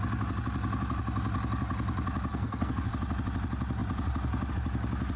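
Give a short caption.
Honda motorcycle engine idling steadily, a fast even chug of exhaust pulses that holds the same pitch with no revving.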